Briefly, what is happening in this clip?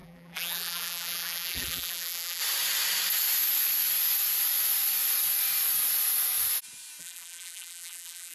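Electric angle grinder with a 120-grit flap disc sanding rust off a carbon steel plow disc wok.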